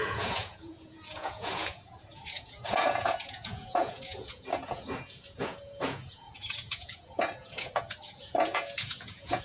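Kitchen knife cutting firm badhar (monkey jack) fruit into small pieces over a steel plate: irregular crisp cuts and light taps, about two a second.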